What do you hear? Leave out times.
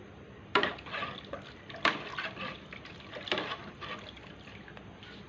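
Metal utensil stirring turmeric into broth in a metal wok, knocking and scraping against the pan with liquid sloshing, in irregular strokes.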